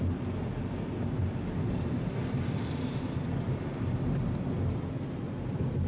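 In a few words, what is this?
car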